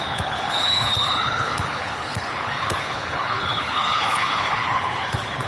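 Din of a large hall full of volleyball courts: volleyballs struck and bouncing on the floor, scattered sharp slaps every second or so over a steady murmur of crowd chatter, with a few short squeaks.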